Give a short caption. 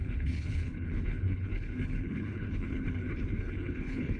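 Piaggio X9 Evo maxi-scooter's engine running at a steady cruise, heard on board.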